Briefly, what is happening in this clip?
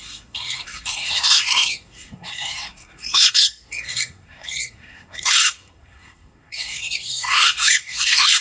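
Ornate lories giving harsh, high-pitched screeching squawks.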